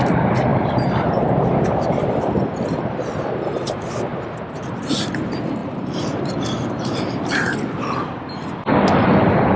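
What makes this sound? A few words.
wind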